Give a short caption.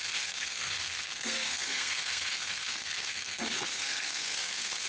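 Cooked rice sizzling as it is stir-fried in a hot steel kadai with spiced vegetables, a steel spatula scraping and tossing it against the pan now and then.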